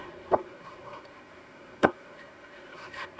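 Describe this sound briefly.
Paper pages of a coloring book being turned and pressed flat by hand: a few faint paper rustles and light sharp taps.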